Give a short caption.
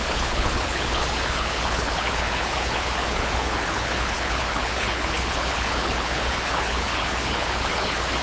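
Steady rain falling.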